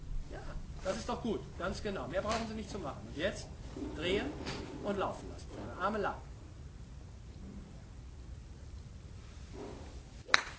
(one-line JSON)
{"title": "mettmann, golfclub, trainingsstunde", "date": "2008-04-19 10:50:00", "description": "anweisungen des trainers, abschläge, übungen - mittags im frühjahr 07\nproject: : resonanzen - neanderland - social ambiences/ listen to the people - in & outdoor nearfield recordings", "latitude": "51.28", "longitude": "7.00", "altitude": "183", "timezone": "Europe/Berlin"}